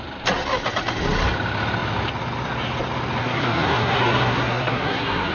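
A truck engine starting with a sharp click about half a second in, then running steadily and swelling slightly toward the middle.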